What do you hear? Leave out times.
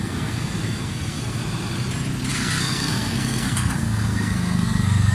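Street traffic.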